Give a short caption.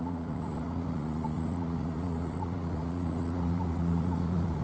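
Road traffic at a signalled intersection: a steady hum of car and truck engines idling and passing.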